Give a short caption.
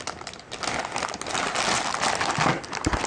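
Thin clear plastic bag crinkling and rustling around a wireless keyboard as it is handled and unwrapped from its packaging, with scattered sharp clicks and knocks.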